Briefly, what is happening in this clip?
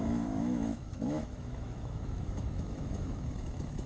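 Enduro dirt bike engine revving up and down again and again while riding off-road.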